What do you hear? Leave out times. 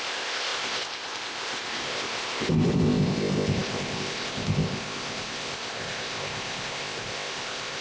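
Torrential thunderstorm rain pouring steadily onto flooded paving.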